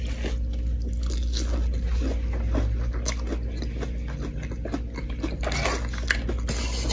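A person chewing a mouthful of mozzarella ball close to the microphone: small irregular crunches and mouth clicks over a low steady hum.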